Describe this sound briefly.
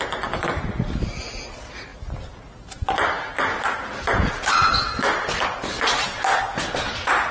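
Table tennis rallying.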